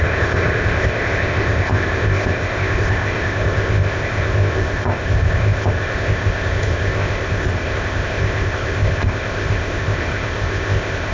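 Kitchen knife slicing a cucumber on a plastic cutting board in scattered, irregular taps, with one sharper knock about four and a half seconds in, over a steady low hum.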